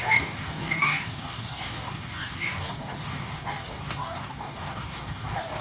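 Shallow seawater trickling and gurgling among rocks at the water's edge as the tide goes out, with scattered small drip-like plinks, over a low rumble.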